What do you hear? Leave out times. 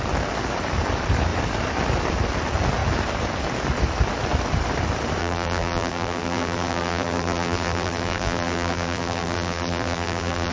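Heavy rain falling steadily on a corrugated greenhouse roof and its clear panels, with water pouring from a downspout into a rain barrel.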